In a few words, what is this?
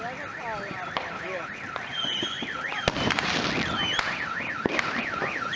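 car alarm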